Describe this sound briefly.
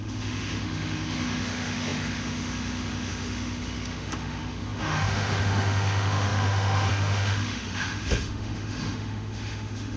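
Stihl chainsaw revving up into cuts through conifer wood several times, dropping back between cuts, over a steady low drone.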